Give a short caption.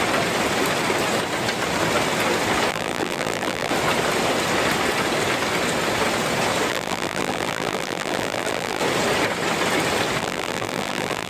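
Heavy rain falling steadily on a clay tile roof.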